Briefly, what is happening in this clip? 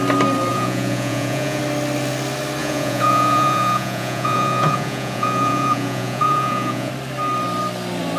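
Cat 262C skid steer's diesel engine working under load.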